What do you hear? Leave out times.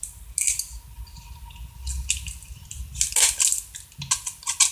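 Packaging of a DVD box set being handled and pulled open by hand.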